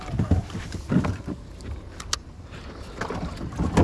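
Irregular dull knocks and thumps on a small fishing boat while an angler reels in and lifts a hooked sea bass, with two sharp clicks about two seconds in and the loudest thump near the end.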